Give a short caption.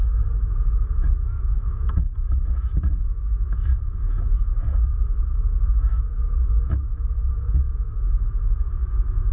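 Loud, steady wind rush and rumble on the microphone of a camera mounted on a hang glider's wing in flight, with a steady high hum running underneath.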